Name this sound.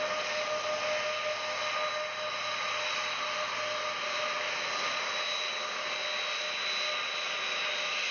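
jet engine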